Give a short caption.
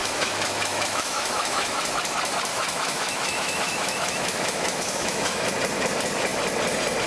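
Automatic side-seal bag-making machine running at 300 bags a minute, making a steady mechanical clatter with a rapid, even rhythm.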